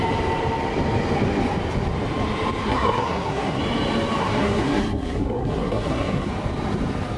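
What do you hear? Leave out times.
Bombardier Electrostar electric multiple unit running on the rails.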